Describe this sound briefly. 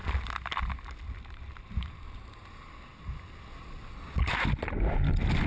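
Sea water sloshing and splashing against a board-mounted GoPro at the surface of the surf, heard muffled through the camera housing.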